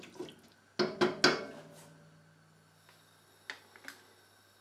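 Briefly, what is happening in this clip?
A wooden spoon stirring diced potatoes in a shallow layer of stock in a stainless steel pot: soft wet scraping and sloshing.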